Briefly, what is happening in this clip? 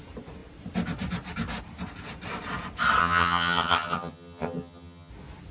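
Charcoal pencil scratching faintly on drawing paper in short strokes as line details are drawn, in several short spells with quiet gaps between.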